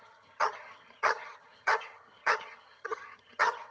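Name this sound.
dog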